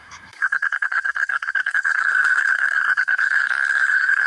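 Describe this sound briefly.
A string of short animal-call clips, each cut off abruptly.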